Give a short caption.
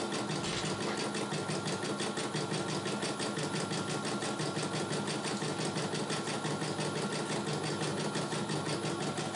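CNY E900 computerized embroidery machine stitching a design: rapid, even needle strokes over a motor whine that shifts in pitch now and then.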